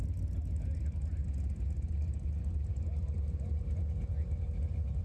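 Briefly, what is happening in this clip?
Car engines idling close by: a steady, loud, low rumble with no revving, and faint voices in the background.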